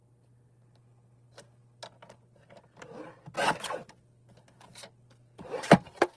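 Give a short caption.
Cardstock being handled and cut on a sliding-blade paper trimmer: scattered paper rustling and scraping.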